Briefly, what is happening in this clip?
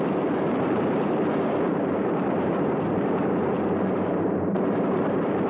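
Steady, dense roar of B-17 Flying Fortress bombers' radial engines in flight, unbroken and without distinct separate shots or blasts.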